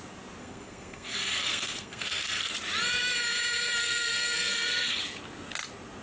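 Remote-control toy excavator's small electric motors and gears whining as the arm moves: two short whines, then a steady whine for about two seconds that stops sharply. A single sharp click follows.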